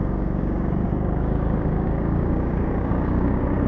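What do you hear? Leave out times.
Go-kart engine running hard from the kart's own onboard camera, its pitch rising and falling with the throttle.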